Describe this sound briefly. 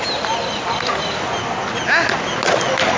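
Four sharp cracks or knocks at uneven intervals.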